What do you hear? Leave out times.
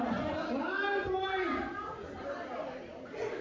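Several people talking at once in a large hall, with chatter but no clear single speaker.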